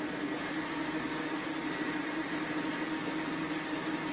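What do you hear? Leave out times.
Electric stand mixer motor running steadily while it creams butter and sugar.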